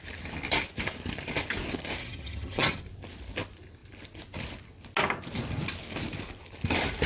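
Mesh carrying bag and plastic wrapping rustling and crinkling as the drawstring is loosened and the bag is worked off a nested stainless steel cook set, with a few sharp clicks along the way. The rustling turns steadier and thicker near the end as the bag is pulled off.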